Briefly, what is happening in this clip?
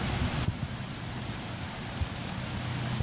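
Heavy rain and rushing floodwater making a steady loud hiss, with a low steady hum underneath.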